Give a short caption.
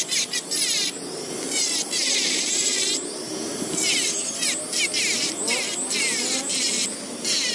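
Handheld rotary tool with a small sanding drum running against the steel head of a cross peen hammer. Its motor whine rises and dips as the drum is pressed on and eased off the metal, in repeated short passes.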